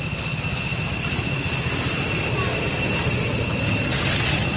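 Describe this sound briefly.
Steady high-pitched insect drone, typical of a cicada chorus, holding one even whine over a low rumble.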